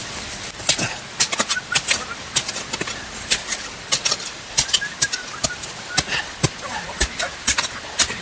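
Small spade digging earth out of a shallow pit in turf: repeated short chops and scrapes of the blade in the soil, irregular, about one or two a second.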